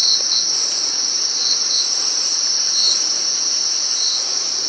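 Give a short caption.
A steady, high-pitched insect chorus.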